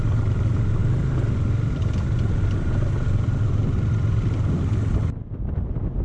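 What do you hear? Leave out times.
KTM Duke 390's single-cylinder engine running at low road speed, with wind buffeting the microphone.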